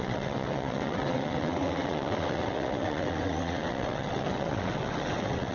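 Busy city street traffic: cars and buses running in a congested road, a steady rumble with an engine tone standing out for a couple of seconds in the middle.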